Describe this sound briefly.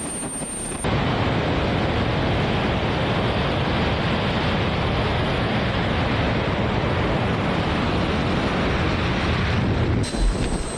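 Loud rushing air and engine noise from a jet-powered wing in flight, in several cut-together shots that change level abruptly.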